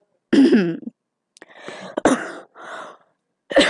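A boy's voice making non-word vocal sounds: a short pitched call about half a second in, then breathy, throaty noises, and another loud vocal sound near the end.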